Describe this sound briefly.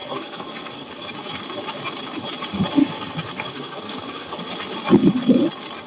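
Flexwing microlight trike's engine and propeller droning steadily in cruise.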